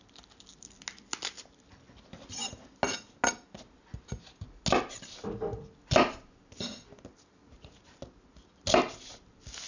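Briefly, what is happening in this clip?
Green bell pepper being torn apart by hand, a string of sharp crunchy snaps with short pauses between them.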